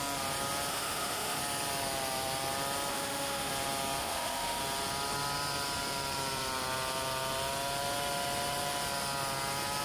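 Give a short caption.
Large two-stroke chainsaw running under load, ripping lengthwise along a log in a freehand milling cut, its engine pitch wavering slightly as the cut is fed.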